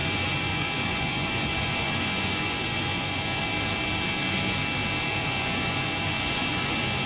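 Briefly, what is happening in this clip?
DMU 5-axis CNC machining centre milling a metal part: a steady spindle whine with several fixed tones over a constant machining noise, unbroken throughout.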